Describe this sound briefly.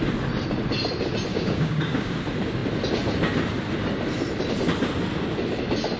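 Union Pacific intermodal freight train rolling past, its double-stack container cars and trailer-carrying cars making a steady loud rumble of wheels on rail with a scattered clickety-clack of wheel clicks.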